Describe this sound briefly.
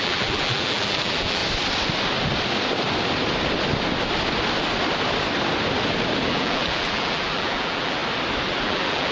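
Sea surf breaking on a sandy beach: a steady, unbroken rush of waves that starts suddenly just after the opening.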